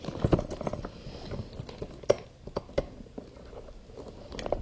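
Irregular clicks, taps and rattles of a plastic wiring connector being pushed and wiggled onto the idle air control valve of a Nissan Pathfinder throttle body by gloved hands, the sharpest knock a little over one and a half seconds in.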